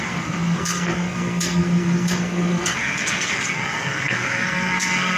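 Concrete pump running with a steady low hum while concrete is placed through its delivery hose; the hum drops off about halfway through. Several sharp knocks sound over it.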